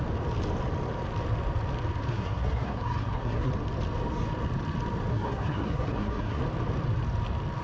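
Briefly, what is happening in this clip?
Wind rushing over the microphone with rolling road noise while cycling along, under a thin steady whine.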